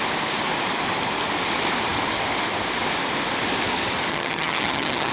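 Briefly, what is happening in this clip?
Steady rush of river water.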